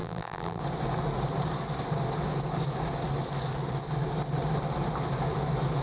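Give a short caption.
Chicken pieces in red chili sauce sizzling and bubbling steadily in a wok after a splash of water is added, over a steady low hum.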